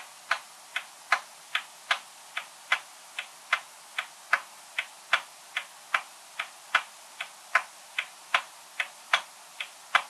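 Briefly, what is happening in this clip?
Ticking of a 100-year-old antique clock.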